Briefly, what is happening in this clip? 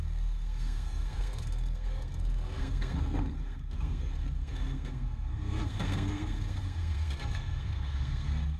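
Demolition-derby vehicle's engine running and revving, a heavy low rumble heard from inside the gutted cab, with metal clattering and several sharp knocks.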